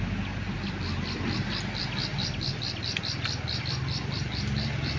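Loaded dump truck's diesel engine running steadily, overlaid from about a second in by a rapid, high-pitched chirping repeated about four to five times a second.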